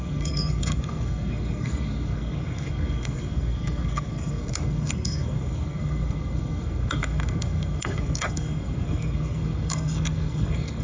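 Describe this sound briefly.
Scattered sharp snips and clicks, about eight over the stretch, as hand cutters clip the plug heads and brass prongs off the power cords. A steady low hum of the surroundings runs underneath.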